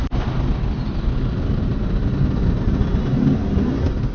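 Steady low rumble of a vehicle driving, engine and road noise heard from inside the cabin, after a brief cut-out just after the start.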